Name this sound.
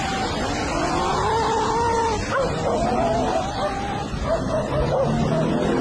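dog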